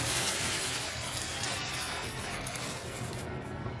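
Plastic protective sheeting rustling and crinkling as it is pulled off a large flat-screen TV. The noise stops shortly before the end.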